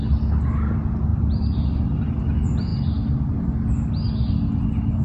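A songbird calling outdoors, one arching high note repeated about every second and a half, over a steady low background rumble with a faint hum.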